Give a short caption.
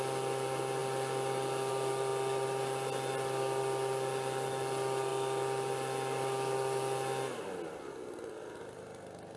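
Leaf blower running steadily with a high whine, blowing into a home-made drum tumbler to clean alpaca fleece.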